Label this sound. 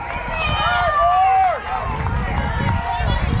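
softball bat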